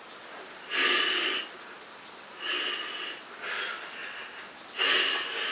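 A man's whispered Latin prayer: four short breathy bursts of unvoiced speech with gaps between them, the loudest about half a second in and near the end.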